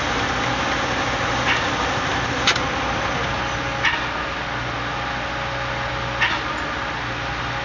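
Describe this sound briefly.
Putzmeister trailer-mounted concrete pump pumping concrete: its engine runs steadily under load.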